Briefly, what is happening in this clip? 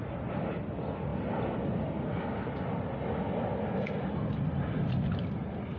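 Wind rumbling steadily on the microphone, its loudness rising and falling a little.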